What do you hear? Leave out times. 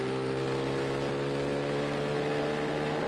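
A vehicle engine running steadily under road and wind noise.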